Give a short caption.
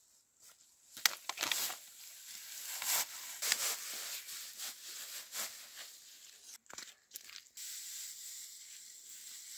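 Dry grass rustling and tearing as it is ripped from the ground and gathered in armfuls.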